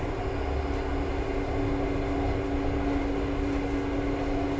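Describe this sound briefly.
Interior running sound of a Seibu 2000 series electric train car, heard from above its underfloor line breaker.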